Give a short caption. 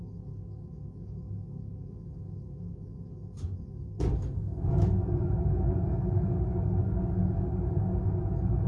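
Payne gas furnace running with a steady low hum.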